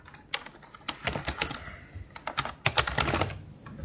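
Typing on a laptop keyboard: two quick runs of keystrokes, one in the first half and one, slightly louder, in the second.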